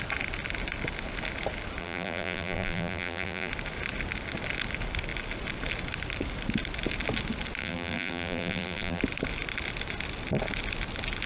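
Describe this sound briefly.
Underwater reef crackle, a dense bed of fine clicks typical of snapping shrimp, heard through an underwater camera.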